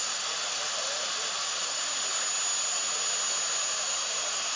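Model helicopter gas turbine running on the ground with a steady high-pitched whine over a strong hiss; the main rotor is not yet turning, so there is no blade chop.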